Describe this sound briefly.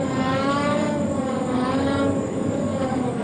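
Tower crane slewing, its drive motor whining over a steady hum.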